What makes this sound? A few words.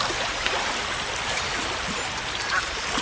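geese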